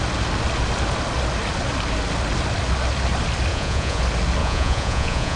Rijeka, pl. Ivan Zajc, Fontana